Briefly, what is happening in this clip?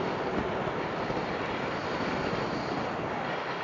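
Wind blowing on the microphone: a steady rushing noise.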